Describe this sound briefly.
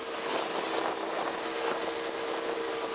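Outboard motor of an 18 ft alloy long boat running under way at a steady cruising speed, a constant droning note over wind and water rush.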